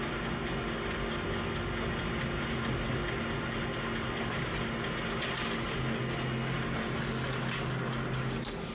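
Office multifunction colour copier printing a full-colour copy: a steady mechanical whirr and hum. A few light clicks come from about four seconds in, with a short high tone about seven seconds in.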